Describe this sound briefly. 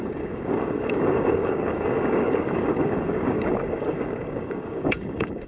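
Mountain bike rolling fast down a dirt singletrack.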